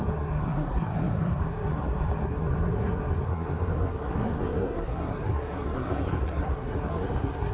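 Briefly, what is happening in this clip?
Porsche 911 flat-six engine heard from inside the cabin while it is driven hard on track.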